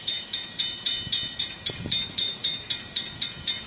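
Railway level-crossing warning bell ringing steadily, about four strikes a second, signalling an approaching train.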